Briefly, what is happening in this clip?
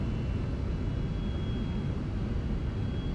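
Airliner cabin noise on final approach: a steady engine and airflow rush with a faint high whine.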